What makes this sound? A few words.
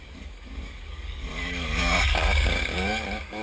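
dirt bike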